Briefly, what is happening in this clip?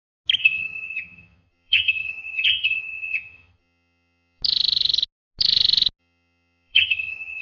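Ashy tailorbird calling over and over.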